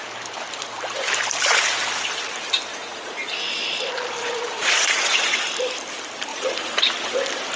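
Shallow water trickling and lapping along a muddy shoreline, with irregular small splashes.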